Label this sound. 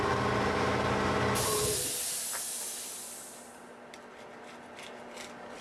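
scraper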